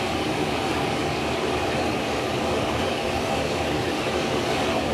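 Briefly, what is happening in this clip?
Fokker 50's turboprop engines running steadily with their propellers turning, just after start-up: an even drone of several steady tones over a constant rushing noise.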